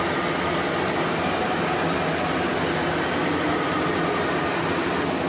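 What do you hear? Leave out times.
Haas VF3 CNC vertical machining center running: a steady whirring machine noise with a faint high whine over it.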